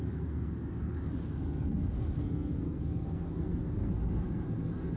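Steady low rumble of a car driving through city traffic, heard from inside the cabin: engine and tyre noise.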